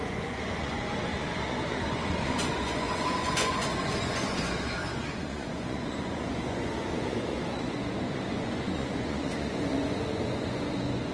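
London Underground S Stock train pulling out of the station, its traction motors giving a rising whine as it gathers speed, with a run of wheel clicks over the rail joints about three seconds in. Later a second train runs in with a lower, steadier hum.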